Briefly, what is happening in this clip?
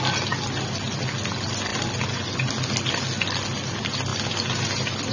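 Chicken livers sizzling in hot oil in a stainless steel wok: a steady frying hiss with scattered small pops and crackles, over a steady low hum.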